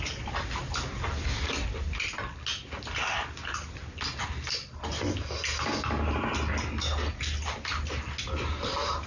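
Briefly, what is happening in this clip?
Eating sounds: mouths chewing and smacking on fried rice, with spoons scraping and clicking against a frying pan many times.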